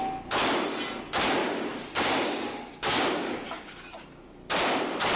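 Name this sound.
pistol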